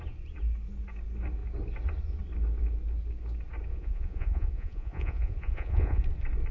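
Wooden maypole heard through contact microphones: a deep, uneven rumble of vibration in the pole, with many small irregular ticks and taps as the ribbons tied at its top tug and shift against it.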